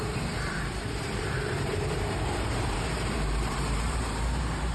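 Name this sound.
crow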